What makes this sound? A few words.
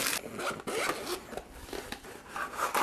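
zipper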